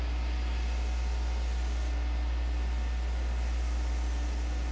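ANCA CNC tool grinder fluting a solid carbide end mill under a flood of straight grinding oil. The sound is a steady hiss of wheel and coolant spray over a constant low machine hum.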